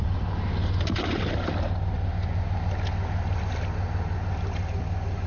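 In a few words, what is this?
water splash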